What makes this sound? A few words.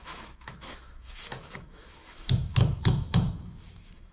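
knocking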